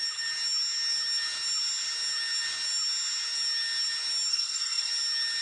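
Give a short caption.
A CNC router's spindle runs with a high-pitched whine while the bit cuts a circular pocket in wood, and a shop vacuum draws through a nozzle beside the cutter.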